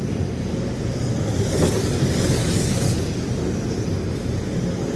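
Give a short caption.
RC Slash short-course trucks lapping an indoor oval: a steady low hum of running cars.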